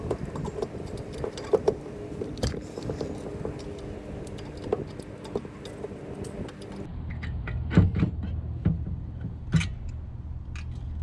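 Small metal clicks and clinks of a replacement carburetor and its linkage being handled and fitted onto a generator engine, with a few sharper knocks about halfway through. A steady low hum comes in abruptly about halfway through and runs under the clicks.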